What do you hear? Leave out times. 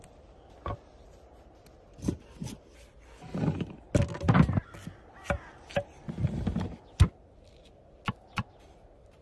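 Food being prepared on a wooden cutting board: a knife chopping in single sharp knocks at irregular intervals.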